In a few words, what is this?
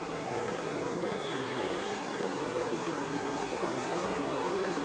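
bus engine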